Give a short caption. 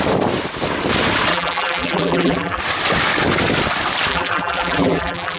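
Water rushing and splashing along the hull of a small Mudhen sailboat under way in a fresh breeze, rising and falling in irregular surges, with wind buffeting the microphone.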